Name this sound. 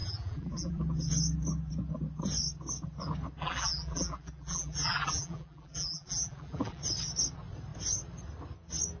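nestling birds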